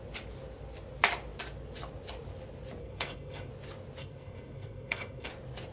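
A tarot deck being shuffled by hand: an irregular run of short card clicks and slaps, the sharpest about a second in.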